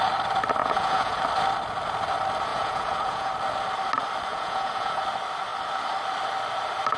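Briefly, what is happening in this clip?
Wind rushing over an action camera on a selfie stick in paraglider flight, a steady hiss.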